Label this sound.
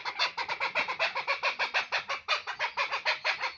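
chukar partridge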